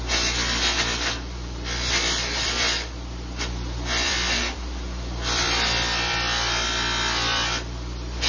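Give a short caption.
Buffing wheel spinning on a bench motor with a steady hum, while a stabilized-wood knife handle is pressed against it in repeated passes, giving a rubbing hiss that comes and goes. This is the compound polishing stage that brings the handle to a high gloss.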